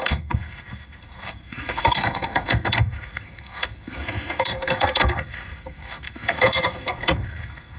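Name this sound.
ratchet spanner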